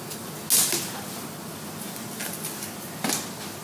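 Wooden rolling pin knocking and tapping against the clay slab and work board: a sharp knock just under a second in, a lighter one right after, and another near the end.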